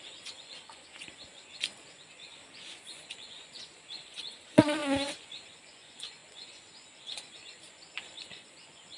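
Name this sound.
fly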